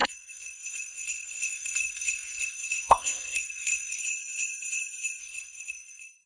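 Sleigh bells jingling with an even shaking rhythm, fading out near the end. A brief sweep comes at the start, and a short falling blip about two and a half seconds in.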